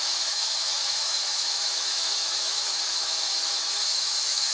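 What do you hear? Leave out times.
Sawmill band saw running and cutting lengthwise through a mahogany log: a loud, steady, high-pitched hiss from the blade, unbroken throughout.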